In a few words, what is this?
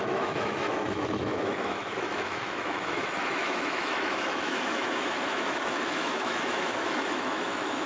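machinery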